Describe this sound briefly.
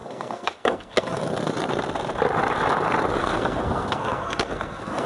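Skateboard wheels rolling over pavement, with several sharp clacks of the board popping and landing.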